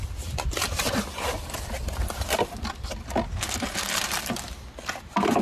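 Cardboard and plastic packaging being handled while unpacking, with small scrapes and knocks over a low rumble, and a louder clatter near the end as a plastic-bagged power cord is pulled out.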